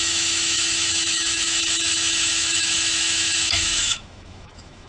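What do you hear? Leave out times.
Cordless drill with a 1/8-inch bit boring ear holes in a small wooden mouse: a few short trigger blips.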